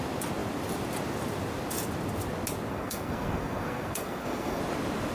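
Steady wash of sea surf with a few sharp clicks of metal camping gear being handled. The three loudest clicks come close together in the middle.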